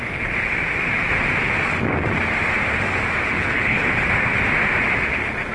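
Go-kart on track, heard from onboard: a steady muffled engine drone and wind rush, with a single sharp knock about one and a half seconds in.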